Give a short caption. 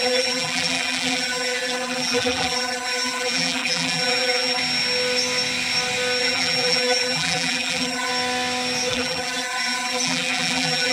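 CNC router spindle running at a steady whine as its bit routs wood, with a rushing cutting noise and a slight regular pulsing in the tone.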